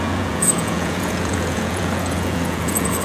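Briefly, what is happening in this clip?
Bobcat compact track loader's diesel engine running steadily as the machine drives on its tracks, moving and spreading loose dirt with its bucket.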